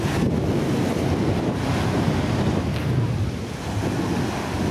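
Ocean surf washing along a beach, with strong wind buffeting the microphone in a steady low rumble.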